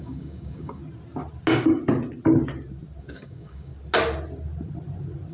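Plastic sugar jar being opened one-handed: a run of small clicks and knocks as the screw cap is twisted off and handled. A sharper knock about four seconds in as the cap is set down on the metal stove top.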